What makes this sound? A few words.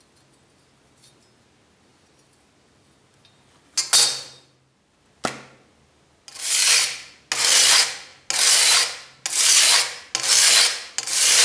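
knife on sandpaper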